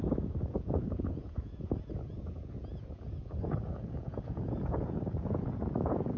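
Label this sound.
wind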